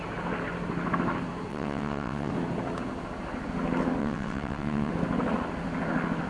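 Helicopter flying low overhead: a rapid, steady beating of the rotor blades over a low engine hum.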